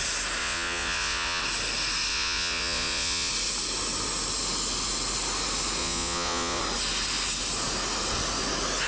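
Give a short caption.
Oxy-fuel cutting torch burning with a steady hiss as it cuts through scrap metal.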